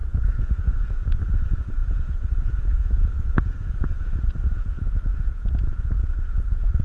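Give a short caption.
Low, steady rumble of wind and handling noise on the microphone of a camera carried at a walk, with small irregular jolts. A faint steady high hum runs under it.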